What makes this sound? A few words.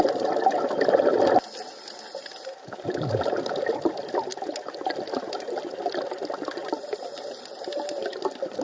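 scuba bubbles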